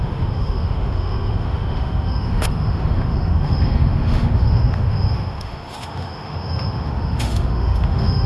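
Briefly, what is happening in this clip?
Crickets chirping steadily over a constant low rumble of outdoor night noise, with a few scattered soft clicks.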